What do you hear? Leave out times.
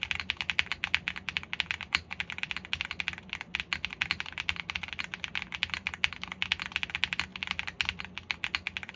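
Owlab Mr. Suit R2 mechanical keyboard with a POM plate, full foam dampening, lubed Zaku linear switches and GMK Norse keycaps being typed on. A few scattered keystrokes, one sharp and loud, come first.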